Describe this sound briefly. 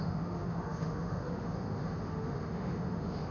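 Steady low drone of running machinery, with faint, sparse chirping of insects.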